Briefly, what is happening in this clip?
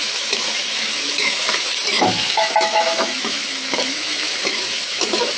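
Diced onion and green bell pepper sizzling in hot oil in a metal pot, with a metal spoon stirring and clinking against the pot. The loudest scrape.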